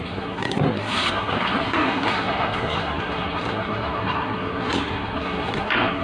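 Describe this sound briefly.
Clear plastic packaging crinkling and rustling as it is handled, with cardboard box flaps being moved. Sharp little clicks and knocks come and go throughout.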